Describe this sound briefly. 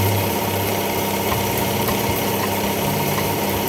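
Jack A7 direct-drive industrial lockstitch sewing machine running steadily at sewing speed, stitching through fabric.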